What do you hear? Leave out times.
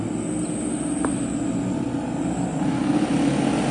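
Diesel bus engines running as the buses come round a bend, each growing louder as it nears.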